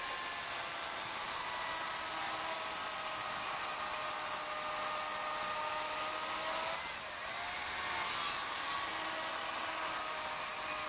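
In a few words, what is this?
chainsaw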